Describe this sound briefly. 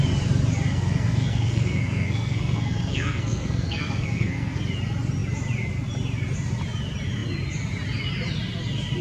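Many birds chirping in the trees, short quick falling chirps overlapping one another, over a low steady rumble.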